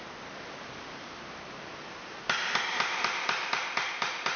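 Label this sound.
hammer and chisel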